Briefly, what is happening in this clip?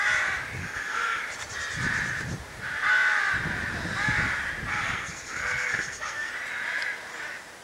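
Crows cawing over and over, many harsh calls overlapping, with low rumbles of wind on the microphone now and then.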